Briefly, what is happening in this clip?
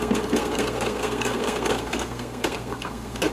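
Home sewing machine doing free-motion straight stitching through embroidery on a cap.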